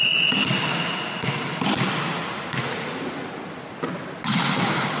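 A referee's whistle blast ends in the first moments. A volleyball is bounced on the hall floor a few times, then there is a sharp hit about four and a half seconds in as the ball is jump-served, and another hit near the end. Each impact echoes in the large sports hall.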